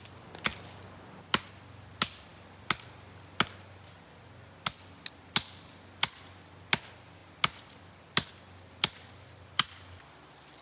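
Axe blows chopping into a fallen dead branch: about fourteen sharp strikes at a steady pace of roughly three every two seconds, stopping about nine and a half seconds in.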